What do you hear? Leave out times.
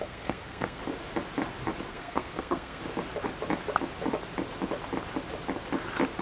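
Guinea pig foraging in straw bedding.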